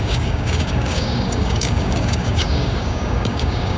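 A few light metallic clicks and scrapes as a loosened drive-flange bolt and its cone washer are worked out of the hub by hand, over a steady low background rumble.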